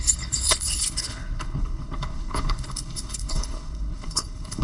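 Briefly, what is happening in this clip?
Keys jangling and clicking as a front door is unlocked.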